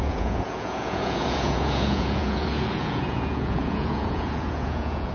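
Busy road traffic: a city bus's diesel engine running low and steady close by, with cars passing and a swell of passing traffic about two seconds in.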